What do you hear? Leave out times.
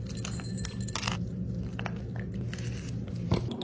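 Gloved hands tossing chopped vegetables and lamb shanks in a plastic container, with scattered soft crunches and crinkles.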